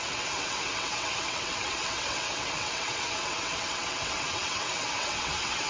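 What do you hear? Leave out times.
Band sawmill running, its blade sawing lengthwise through a mahogany log.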